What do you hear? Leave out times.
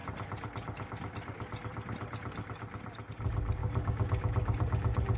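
Vintage farm tractor engine idling with an even, rhythmic chug.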